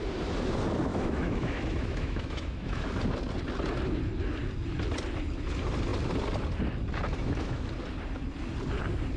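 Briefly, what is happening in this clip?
Wind rushing over the camera microphone and the rattle of a mountain bike riding down a rough bike-park trail.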